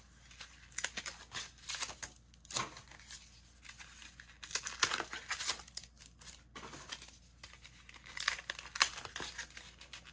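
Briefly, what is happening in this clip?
Foil Pokémon booster pack wrappers crinkling and packaging tearing as packs are taken out of cardboard mystery boxes and set down on a table, in short irregular bursts of crackling.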